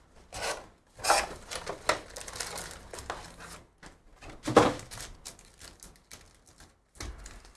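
A cardboard trading-card hobby box being torn open by hand and its foil-wrapped card packs pulled out and handled: irregular tearing, rustling and crinkling, with the sharpest rustle about four and a half seconds in.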